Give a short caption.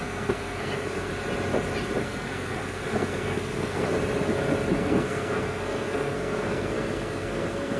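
Charter boat's engine running steadily under way, with the wash of its wake.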